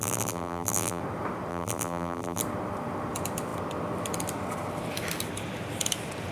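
Steady low rumble of a ship under way, with short bursts of rapid clicking or rattling every second or so.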